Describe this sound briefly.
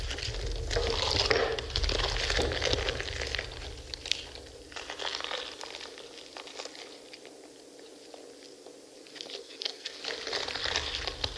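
Hands squeezing and tearing apart pomegranates close to the microphone.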